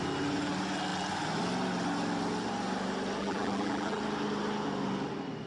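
BIGFOOT #6 monster truck's engine running hard, its pitch climbing about one and a half seconds in, holding, then easing off near the end.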